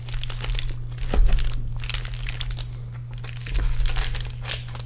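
Aluminium foil tray crinkling as a wooden fork digs through loaded fries, in irregular short crackles, the loudest about one and a half seconds in.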